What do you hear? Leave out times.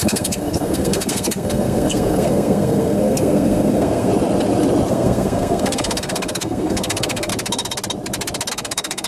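Rapid, steady hammer blows on a steel gauntlet plate held over the edge of an anvil, as the plate is forged and drawn in at the waist.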